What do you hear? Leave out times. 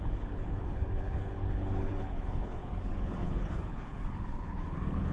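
Lexmoto Echo 50cc moped engine running along the lane.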